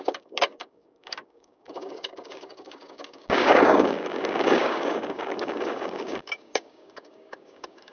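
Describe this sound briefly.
A wood fire crackling.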